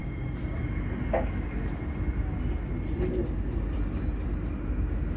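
Steady rumble heard from inside an SMRT C151B metro train car as it slows into the platform. A single click comes about a second in, and a thin high squeal from the wheels and brakes runs for a couple of seconds around the middle as the train draws to a stop.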